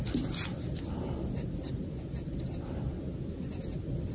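Pen writing on a paper worksheet, faint scratching strokes, with a small tap about a third of a second in.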